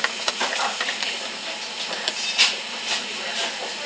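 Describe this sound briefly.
Inside a tram standing at a stop.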